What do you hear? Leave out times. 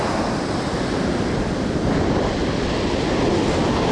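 Steady low rumble of wind buffeting the microphone, mixed with ocean surf breaking on the beach.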